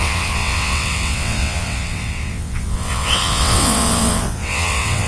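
A person breathing slowly and noisily close to the microphone: a long breath, a short pause, then two shorter breaths, over a low steady hum.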